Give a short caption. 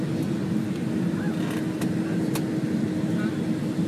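Passenger aircraft cabin noise on the approach before landing: a steady, even drone from the engines and airflow with a constant low hum running through it.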